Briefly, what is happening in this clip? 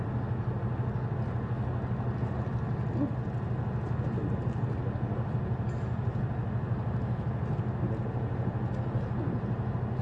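A steady low hum with an even background noise throughout, broken by a few faint sharp clicks.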